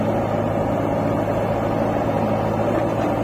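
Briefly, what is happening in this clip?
Diesel engines of a JCB 3DX backhoe loader and a John Deere 5310 tractor running steadily while the backhoe digs and loads soil.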